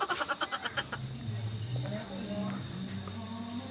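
A person's laughter trailing off over the first second. Under it and after it, a steady high chirring of crickets carries on, with a faint low hum.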